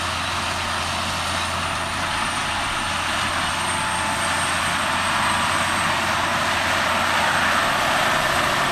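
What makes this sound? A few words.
tractor engine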